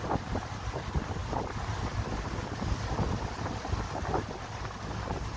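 Wind buffeting the microphone on a moving boat, over a steady low rumble and the wash of open lake water, with irregular gusts.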